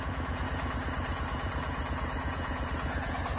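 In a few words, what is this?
truck engine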